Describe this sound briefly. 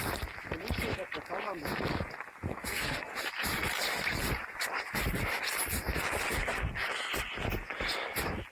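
Footsteps wading through deep, knee-high snow: an irregular run of soft crunching, swishing steps, with snow-laden branches brushing against the walker.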